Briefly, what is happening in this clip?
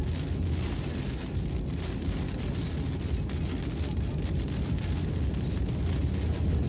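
Rain hitting a moving car, heard from inside the cabin, over a steady low rumble of tyres and engine on a wet highway.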